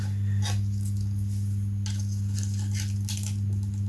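A few faint clicks and taps from small model parts being handled on a workbench, over a steady low electrical hum.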